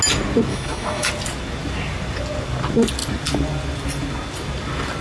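Metal fork clicking against a glass salad bowl, with the quiet sounds of salad being chewed. There are several light clicks, and a sharper ringing clink at the end.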